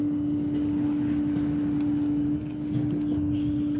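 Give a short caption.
Peterbilt garbage truck with a New Way body running, a steady one-pitch drone over a low rumble.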